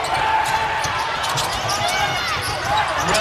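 Arena crowd noise, with a basketball being dribbled on a hardwood court in short, sharp bounces.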